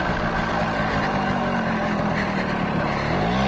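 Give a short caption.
A 100cc two-stroke motorcycle engine being ridden, revving up and falling back over and over.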